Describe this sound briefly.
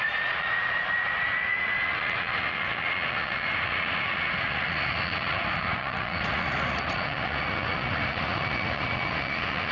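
Boeing 767-300ER's twin turbofan engines at takeoff power during the takeoff roll.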